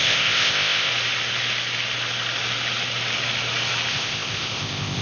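Hot olive oil poured from a small saucepan onto chopped tomato, garlic and vinegar in a stainless steel bowl, sizzling steadily as it blisters the tomatoes, over a steady low hum.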